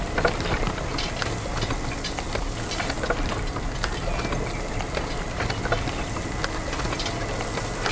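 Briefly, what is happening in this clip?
An engine idles with a rapid, irregular rattle of clicks.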